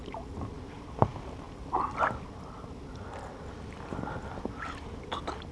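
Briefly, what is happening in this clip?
Water splashing and sloshing at the side of an inflatable boat as a small pike is gripped by hand and lifted out.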